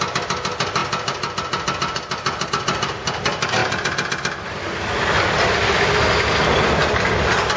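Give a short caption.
Hydraulic breaker on an excavator hammering concrete pavement in rapid, even blows, over running diesel engines.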